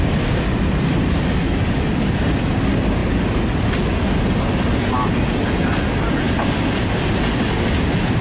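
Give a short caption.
Freight cars of a long mixed freight train rolling past close by: a steady rumble of steel wheels on the rails with rhythmic clatter as the trucks cross rail joints.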